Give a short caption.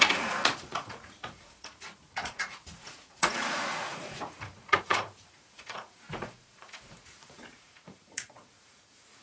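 Objects being handled: irregular light knocks and clicks.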